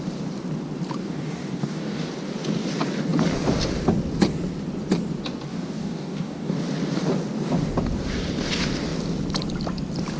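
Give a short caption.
Wind noise on the microphone: a steady hiss with a low rumble that drops away and returns in gusts. A few scattered sharp clicks or taps sound over it.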